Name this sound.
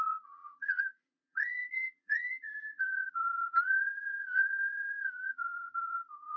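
whistling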